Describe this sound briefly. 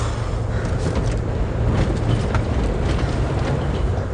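Steady low rumble of tyres and engine heard inside an SUV's cabin while driving.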